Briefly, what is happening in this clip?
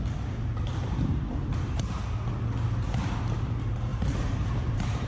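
Badminton rally: frequent sharp racket strikes on the shuttlecock and footfalls on the court floor, echoing in a large sports hall, over a steady low hum.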